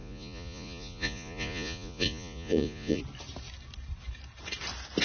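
Scattered knocks and short metallic clinks from a metal wok being handled over a wood fire, a few of them ringing briefly. Near the end comes a short rushing hiss.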